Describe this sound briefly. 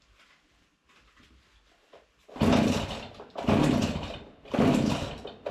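Husqvarna 40 two-stroke chainsaw being pull-started.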